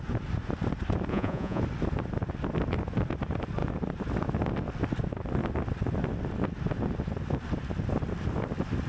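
Heavy wind buffeting the microphone of a rider's camera at racing speed in a bicycle criterium: a dense, steady low rumble with scattered faint ticks and rattles.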